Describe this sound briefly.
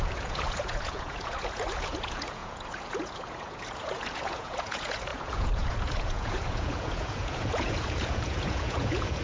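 Sailboat's watermaker (desalinator) running, making fresh water from seawater: a steady noise.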